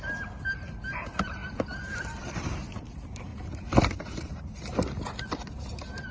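Cardboard firework box being handled and opened on a hard floor: irregular knocks, taps and scrapes, the loudest knock about three and a half seconds in.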